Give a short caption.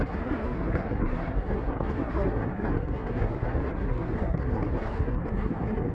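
Loud, steady wind buffeting on the microphone of a handlebar-mounted camera on a bicycle riding at speed, with road noise mixed in.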